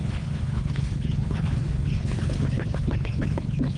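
Baby macaque sucking and chewing on its fingers, making a run of short, wet clicking mouth sounds at about four a second from about one and a half seconds in, over a steady low rumble.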